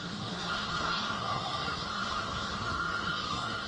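Airbus A320neo's Pratt & Whitney PW1100G geared turbofans running at taxi power as the airliner rolls along the runway: a steady jet rumble with a thin, constant whine.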